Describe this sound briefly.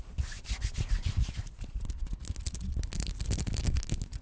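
Close-miked ASMR mouth sounds.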